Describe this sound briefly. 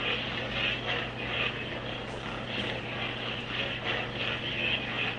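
Lightsaber sound board in an upgraded Master Replicas Graflex-style hilt playing a steady low electric hum, with swing sounds swelling and fading again and again as the blade is swung.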